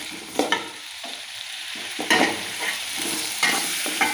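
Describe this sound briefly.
Tomatoes, shallots and garlic sizzling in oil in a metal kadai.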